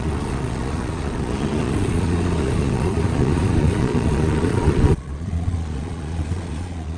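Motor scooter's small engine running while riding, mixed with steady road and wind noise. The sound drops abruptly to a quieter level about five seconds in.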